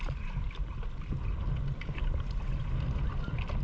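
Small fishing boat on the water: a steady low rumble with scattered light ticks and taps.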